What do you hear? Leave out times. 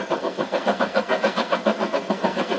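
Steam locomotive approaching with rhythmic exhaust beats that grow steadily louder.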